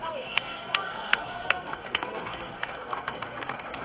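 Scattered hand claps, a sharp clap about every third of a second, over faint chatter in a large arena.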